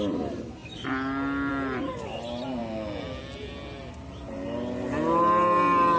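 Young calf mooing: a few short calls, then a longer, louder call near the end.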